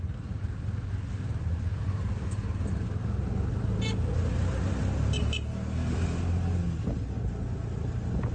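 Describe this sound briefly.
Steady low rumble of a road vehicle's engine and tyres while riding along.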